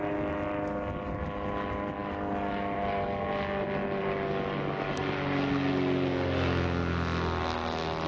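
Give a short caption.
Cessna 337A Super Skymaster, a push-pull twin with piston engines and propellers front and rear, droning as it flies by overhead.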